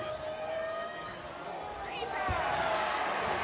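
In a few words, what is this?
basketball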